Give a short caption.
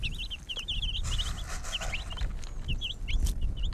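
A flock of three-to-four-day-old Cornish cross chicks peeping.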